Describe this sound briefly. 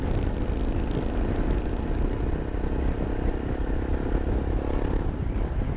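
Royal Enfield Himalayan's 411 cc air-cooled single-cylinder four-stroke engine running under way, over a heavy low rumble.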